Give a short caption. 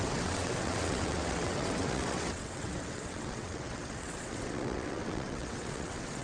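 Wind rushing and buffeting over the microphone of a camera mounted on an RC model plane in flight.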